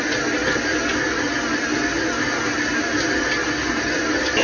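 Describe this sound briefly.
Stand mixer running with its dough hook through very wet, sloppy bread dough while water is poured into the bowl from a jug.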